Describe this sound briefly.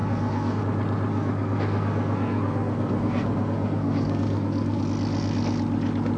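A fishing boat's engine running steadily, a constant low drone that holds the same pitch throughout.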